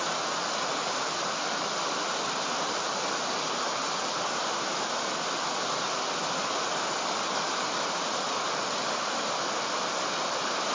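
Waterfall cascading over rock ledges: a steady rush of falling water.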